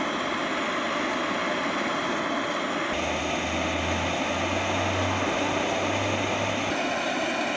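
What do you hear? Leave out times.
Coleman Feather Stove 442 gasoline camp stove burner running steadily at full flame under a tin of cloth being charred.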